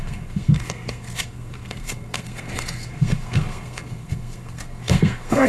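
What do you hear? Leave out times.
A stack of trading cards handled by hand: cards slid and squared together, with scattered soft taps and clicks against the table.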